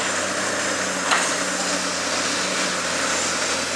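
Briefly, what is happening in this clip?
Diesel engine of a tracked demolition excavator running steadily under hydraulic load while its crusher jaws work a concrete deck, with a few sharp cracks of breaking concrete.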